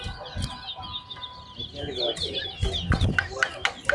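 Caged towa-towa seed finches singing rapid, warbling chirps, phrase after phrase, with other birds around them.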